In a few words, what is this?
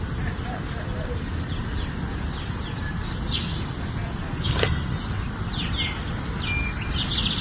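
bird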